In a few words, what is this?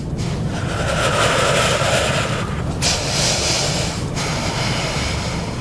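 breathing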